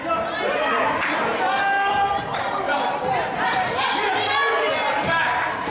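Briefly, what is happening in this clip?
Basketball dribbled and bouncing on a hardwood gym floor, under a steady mix of shouting voices from players, coaches and spectators, all echoing in a large gymnasium.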